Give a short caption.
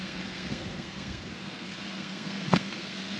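Bicycle rolling along a gravel path: a steady rush of tyre and wind noise with a low hum, and a few knocks and rattles as the bike bumps over the surface.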